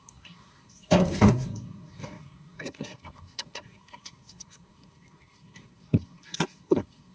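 A paint tin set down on the workbench with a loud clunk, followed by light clicks as the cup and tools are handled, then three sharp knocks close together as a stirring stick is picked up and put into the plastic mixing cup.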